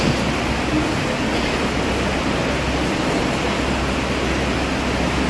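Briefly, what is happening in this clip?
Steady low hum and room noise from a live church-hall sound system with open microphones.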